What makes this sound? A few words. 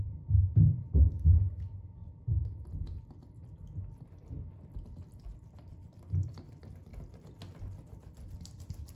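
pouring liquid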